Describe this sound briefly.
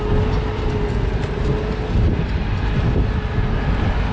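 New Holland T7.315 tractor's six-cylinder diesel running under load as it pulls a seven-furrow plough past, with a steady whine over the engine's rumble.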